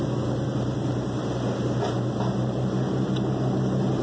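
Boat engine running steadily under way, a constant low drone with the rush of water and wind along the hull, heard from inside the cabin.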